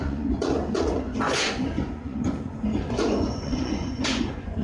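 Golf irons striking balls off driving-range mats: about five sharp cracks, the loudest about one and a half seconds in, over a steady low hum.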